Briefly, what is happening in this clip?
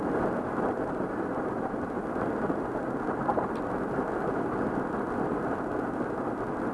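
Car cruising at highway speed, heard from inside: steady road and tyre noise with a few light knocks.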